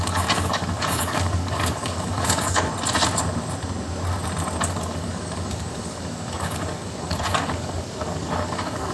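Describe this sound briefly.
Steam wand of an Inalsa espresso coffee maker frothing milk in a mug: a steady hiss with irregular crackles as the steam bubbles through the milk.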